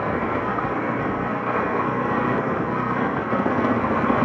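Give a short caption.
KTM 640 Adventure's single-cylinder engine running steadily while the motorcycle is ridden.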